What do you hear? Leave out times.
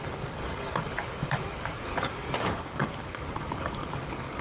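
Scattered small clicks and ticks of a screwdriver driving screws into an electric fan's plastic switch housing, with the plastic parts knocking lightly as they are handled.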